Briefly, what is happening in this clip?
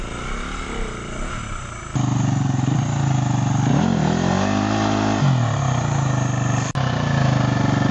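Enduro dirt bike engine running and revving as the bike picks over a rough rocky trail, with clattering and two sharp knocks.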